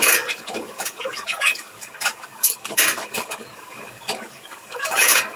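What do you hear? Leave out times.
Scattered small clicks, taps and scrapes of hand work on wiring: wires being bent and a soldering iron touched to the terminals of large filter capacitors and a transformer.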